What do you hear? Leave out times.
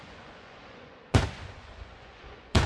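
Aerial firework shells bursting in a steady sequence.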